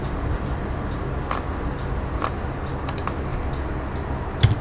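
A few separate clicks from a computer keyboard and mouse, spaced well apart, over a low steady hum.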